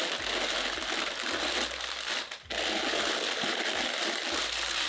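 Pink tissue wrapping paper in a cardboard shoe box rustling and crinkling as it is handled and folded back, with a short lull about two and a half seconds in.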